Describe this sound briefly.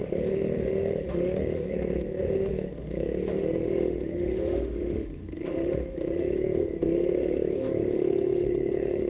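Small single-cylinder engine of an automatic-scooter-based trail bike running hard under load on a steep dirt trail.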